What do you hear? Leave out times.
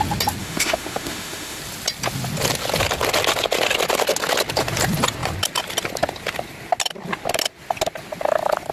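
A kitchen knife chopping on a wooden cutting board, a run of sharp irregular knocks and clicks.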